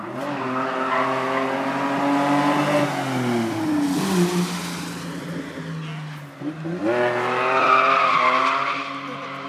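Small pickup truck's engine revving hard through a drift slide on the wet track. The revs drop off about three and a half seconds in, then climb sharply again about halfway through, with the tires skidding.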